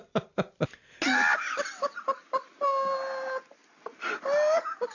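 A man laughing hysterically: a quick run of short laughs, then breathless, wheezing laughter with a high, drawn-out squealing cry about three seconds in.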